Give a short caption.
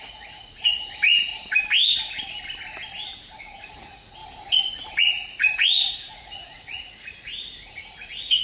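Birds chirping.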